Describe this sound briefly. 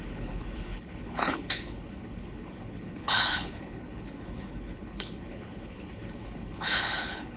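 Close-up eating sounds: chewing with wet mouth clicks, and a few short hissing noises.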